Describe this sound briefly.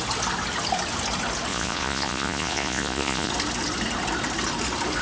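Steady trickling and bubbling of aquarium filtration water, with a faint low hum underneath.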